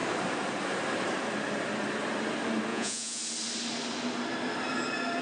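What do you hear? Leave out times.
Paris Métro train pulling out of the station: the electric motors whine in tones that glide up and down over the steady rumble of the cars.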